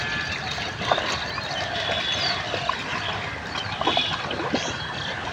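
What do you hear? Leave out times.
Water sloshing and dribbling as pigs root with their snouts in a shallow muddy puddle, with scattered small splashes and clicks.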